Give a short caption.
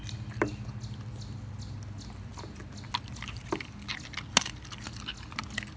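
German Shepherd chewing and crunching a raw beef rib.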